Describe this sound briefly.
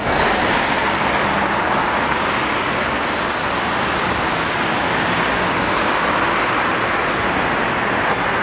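Busy city street traffic.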